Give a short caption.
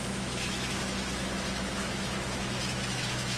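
Frick circular sawmill running with its big blade spinning free between cuts: a loud, steady, even hum.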